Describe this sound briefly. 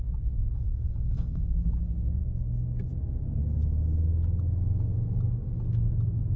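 2021 Audi S3 sedan's 2.0-litre turbocharged four-cylinder engine, heard from inside the cabin while driving.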